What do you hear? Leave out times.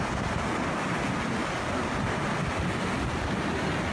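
Steady rush of floodwater pouring over a dam's overflow spillway, with wind buffeting the microphone in gusts.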